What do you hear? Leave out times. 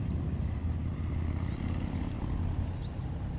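Low, steady engine drone that slowly fades.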